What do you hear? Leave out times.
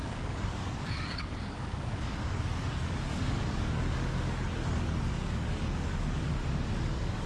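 Steady city street traffic noise: cars and taxis passing, with tyres hissing on rain-wet roads.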